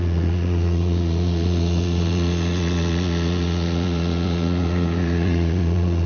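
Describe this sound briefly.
Motorboat engine running at a steady speed while the boat is underway, with rushing water and wind over it.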